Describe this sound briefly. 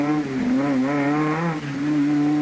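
Renault Clio Maxi Kit Car rally car's two-litre four-cylinder engine at full throttle, revving up through the gears with its pitch climbing and dropping back at each shift.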